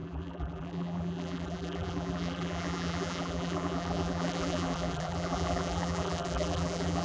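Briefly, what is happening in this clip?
Turbofan engines of an Oman Air Boeing 737 landing: a loud, steady jet roar with a whine that shifts in pitch as it passes close and rolls down the runway.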